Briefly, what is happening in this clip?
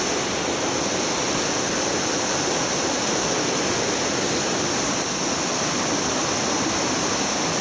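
River water rushing steadily over a shallow, stony bed, a loud even rush with no let-up.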